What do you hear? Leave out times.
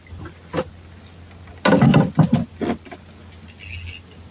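Fishing rod and tackle knocking and rattling against a wooden boat: a single click.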